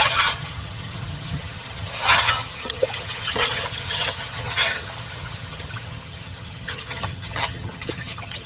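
Small metal bowl scooping and splashing muddy water in a shallow ditch, in several separate bursts, with sharp clinks of the bowl against a steel basin.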